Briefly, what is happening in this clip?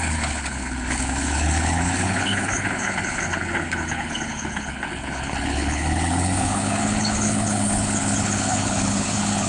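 Caterpillar D6R XL bulldozer's diesel engine working a blade through brush and soil, its note sagging and climbing back several times, over a steady clatter.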